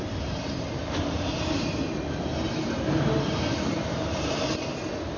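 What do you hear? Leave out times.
Loaded double-stack well cars of a Norfolk Southern intermodal freight train rolling past at close range: a steady rumble of wheels on rail.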